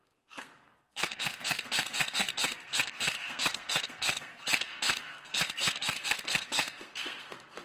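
Airsoft gun firing a rapid string of shots, about five or six sharp cracks a second, starting about a second in and running for some six seconds.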